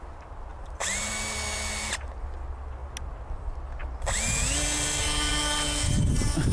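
Small brushless electric motor (DYS SE2205 2300kv) spinning a 6x4 pusher propeller on an RC plane: a short burst of throttle about a second in that spins up to a steady whine and cuts off, then a second spin-up about four seconds in that holds at a steady whine for the launch. A loud low rumbling noise comes near the end.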